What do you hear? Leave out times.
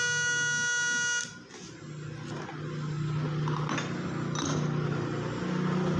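Homemade MOSFET fish-shocker inverter whining through its transformer.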